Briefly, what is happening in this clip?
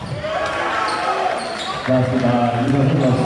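Basketball game in a large gym: spectators talking nearby while the ball is dribbled on the hardwood court, with scattered knocks.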